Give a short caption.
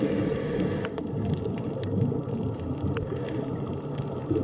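Underwater rumble and gurgle of a scuba diver's breathing through a regulator.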